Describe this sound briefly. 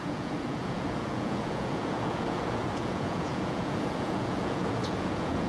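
Steady low outdoor background rumble, with a few faint, short high chirps scattered through it.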